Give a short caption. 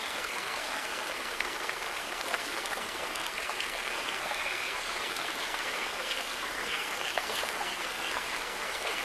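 Steady rushing of a shallow mountain creek flowing over stones.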